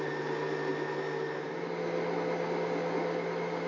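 Mito MX100 stand mixer's motor running steadily, its wire whisk beating egg whites in a stainless steel bowl, still at the early stage before they turn foamy. Its pitch rises slightly about two seconds in.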